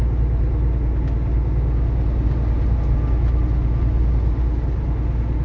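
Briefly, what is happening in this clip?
Semi-truck diesel engine and road noise heard from inside the cab while driving: a steady low rumble with faint engine tones above it.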